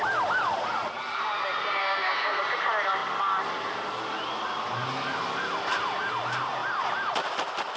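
Siren sounding in quick rising-and-falling yelps, about three a second, in two spells with a slower gliding wail between them.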